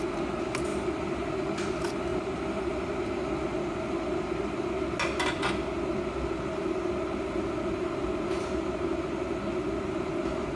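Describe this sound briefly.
Steady machine hum with a strong low tone, with scattered light clicks and scrapes of a metal spoon against a stainless steel bowl as a creamy fruit salad is stirred.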